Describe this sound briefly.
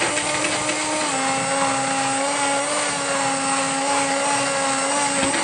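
Immersion blender running in pancake batter in a plastic jug, re-mixing it after a rest: a steady motor whine that dips slightly in pitch a few times.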